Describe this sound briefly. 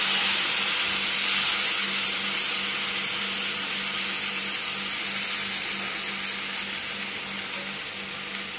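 Cold milk sizzling as it is poured into a hot nonstick frying pan of butter-fried carrot and pasta sauce mix, the sizzle dying away gradually as the pan cools under the milk.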